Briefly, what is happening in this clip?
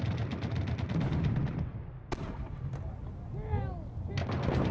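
Machine-gun fire.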